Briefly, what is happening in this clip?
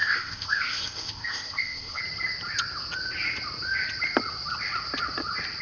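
Forest ambience: a steady high-pitched insect drone, with runs of rapidly repeated chirping animal calls that pause now and then, and a few faint clicks.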